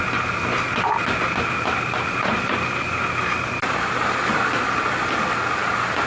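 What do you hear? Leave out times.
A small knife cutting through layered baklava in a metal baking tray.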